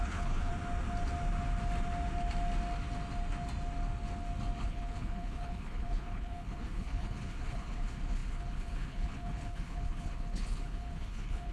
cargo train terminal, Ljubljana - train arrives and stops
a freight train arrives and stops in front of me, producing very heavy low frequencies
(Sony PCM-D50, DPA4060)